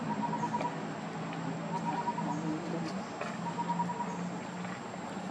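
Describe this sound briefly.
Outdoor animal calls.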